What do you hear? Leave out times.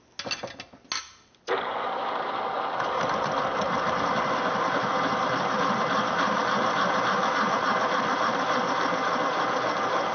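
Drill press running.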